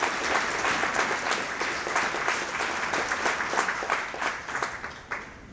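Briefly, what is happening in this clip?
A large crowd applauding.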